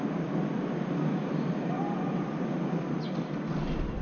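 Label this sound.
background noise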